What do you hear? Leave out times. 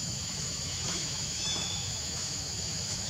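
Forest ambience.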